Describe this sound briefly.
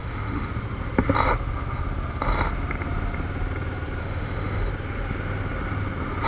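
Motorcycle engine running at low speed with a steady low rumble, heard from the rider's helmet, with a few short sharp clicks along the way.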